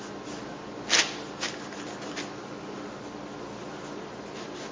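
Tissue paper rustling and crinkling as it is handled, in a few short bursts, the loudest about half a second in.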